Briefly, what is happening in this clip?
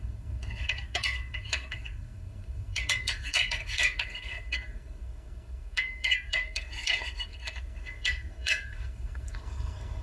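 Hand oil can being pumped, in quick runs of metallic clicks as oil is squirted onto crankshaft big-end journals and rods.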